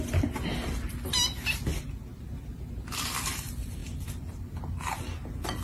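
A kitten gives one short, faint meow about one and a half seconds in, with light rustling and handling noises around it.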